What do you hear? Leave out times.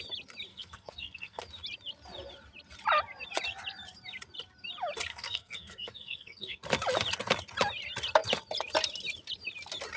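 Francolin chicks giving short falling clucks and peeps while they feed.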